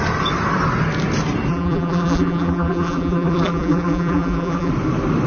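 Steady road and engine noise heard inside a moving car's cabin, a low, even rumble with a few faint ticks.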